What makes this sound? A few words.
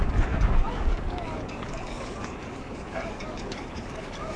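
wind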